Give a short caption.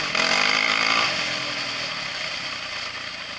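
Dirt bike engine revving up and down repeatedly as the bike is ridden over a motocross track, the pitch rising and falling with the throttle.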